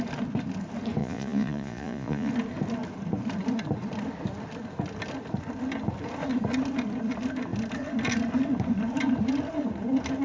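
Wall-mounted Liberty hose reel being hand-cranked, winding a garden hose onto its drum: a steady mechanical running sound with many small clicks.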